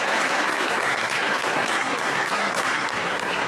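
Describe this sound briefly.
Large arena crowd applauding, a dense, steady patter of many hands clapping.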